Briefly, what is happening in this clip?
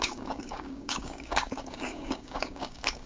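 Close-up chewing and biting of Korean blood sausage (sundae steak): a dense, continuous run of small mouth clicks and smacks.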